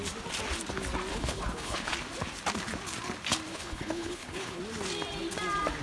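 Footsteps on a sandy dirt path, irregular steps at walking pace, with people's voices talking in the background.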